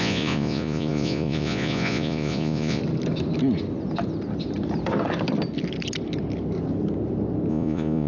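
A hooked bull bream splashing at the surface beside a kayak and swung aboard on the line, with small clicks and, about five seconds in, a loud cluster of knocks and rattles as the fish is handled.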